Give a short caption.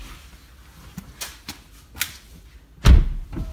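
Handling noise inside a car cabin: a few small clicks and rustles.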